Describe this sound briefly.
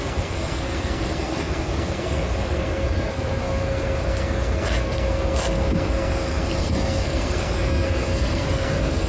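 Scania R tractor unit's diesel engine idling with a steady low rumble.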